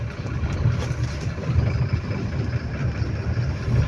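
Steady low rumble of engine and road noise heard from inside the cab of a moving vehicle.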